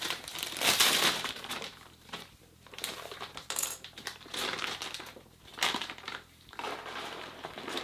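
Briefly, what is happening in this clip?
Plastic bags crinkling and rustling as wheat grain spawn is poured and shaken between them.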